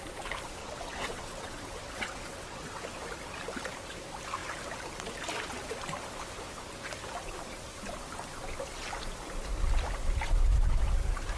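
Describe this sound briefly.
Lake water lapping and trickling, with many small scattered splashes.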